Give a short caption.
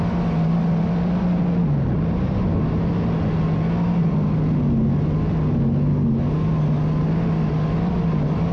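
Chevrolet V8 of a dirt modified race car running hard, heard from onboard, its pitch dipping and climbing back several times as the throttle is lifted and reapplied through the turns.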